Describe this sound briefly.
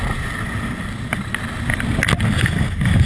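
Skis running fast over groomed snow.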